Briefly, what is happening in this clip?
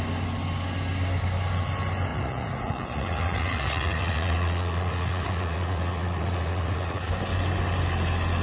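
Diesel engine of a Caterpillar E200B tracked excavator running steadily while it digs and swings.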